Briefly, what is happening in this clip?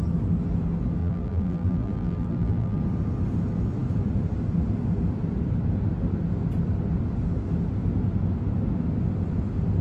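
Interior noise of a Z 50000 electric multiple unit under way: a steady low rumble from the wheels and track, with faint whining tones that drift slowly in pitch.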